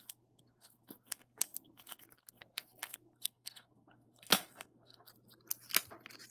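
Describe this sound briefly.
Hands working at a small plastic Shopkins Chef Club blind-pack canister and its wrapping, making irregular plastic clicks and crinkles.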